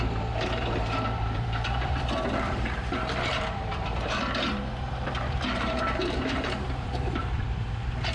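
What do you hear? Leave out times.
A Komatsu PC15 mini excavator's diesel engine runs steadily under load, with a hydraulic whine rising and falling as the controls are worked. Frequent clanks, knocks and scrapes come from the bucket and arm.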